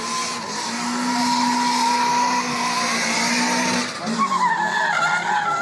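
Subaru drift car sliding sideways: the engine holds a steady high-rev note over tyre squeal for about four seconds, then the engine pitch drops and wavers as the car changes direction.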